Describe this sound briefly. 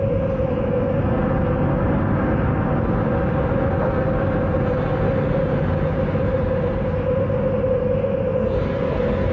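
Steady machinery drone from a moored river cruise ship's generators: a constant hum with a low rumble under it, unchanging in level.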